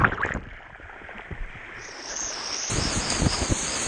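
Whitewater kayak going under in a rapid: a loud splash, then about two seconds of muffled underwater rushing while the camera is submerged. About three seconds in, the full roar of the rapid comes back as the boat resurfaces.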